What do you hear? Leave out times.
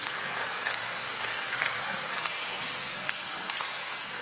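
Ice hockey play in an arena.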